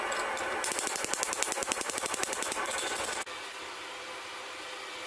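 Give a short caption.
Fast hammering on hot steel forced into an anvil-mounted collar jig.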